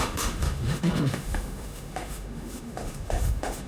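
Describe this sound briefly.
Knife cutting the belly off a whole tuna on a cutting board.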